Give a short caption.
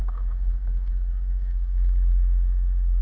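Quad bike (ATV) engine running at low speed on a rough track, a steady low rumble broken by several loud bursts of rushing noise.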